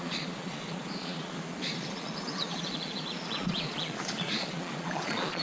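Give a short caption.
Songbirds singing in the riverside trees: repeated short chirps.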